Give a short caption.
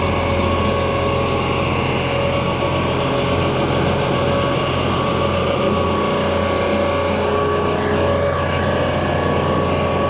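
IHC 633 tractor's diesel engine running steadily under load while pulling a rear-mounted drum mower through tall grass, growing louder as it approaches.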